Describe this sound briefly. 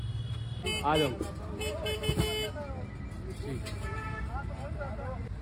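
Street traffic rumbling.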